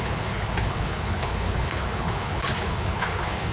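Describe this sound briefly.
Keystrokes on an HP laptop keyboard.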